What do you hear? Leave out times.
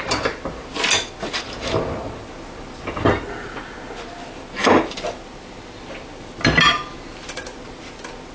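Metal tools and clutch parts clanking and clinking on a workbench: scattered sharp knocks.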